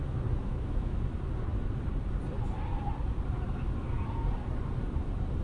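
Steady low road and wind rumble of a car driving at highway speed, picked up by a dash cam inside the car.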